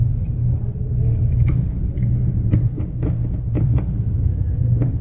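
Scattered small clicks and taps of a precision screwdriver and fingertips on an opened iPhone 6 as the battery bracket screws go back in, over a steady low hum.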